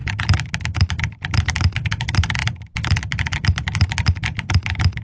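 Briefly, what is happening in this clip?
Typing on a mechanical keyboard with lubed Gazzew Boba LT switches, Cerakey ceramic keycaps, a POM plate and a resin case, a very deep, marbly thock. Fast, steady keystrokes.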